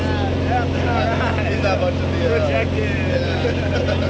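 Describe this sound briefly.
Single-engine jump plane's piston engine and propeller droning steadily inside the cabin during the climb to altitude, with a voice over it.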